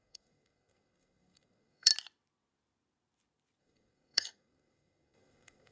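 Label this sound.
spoon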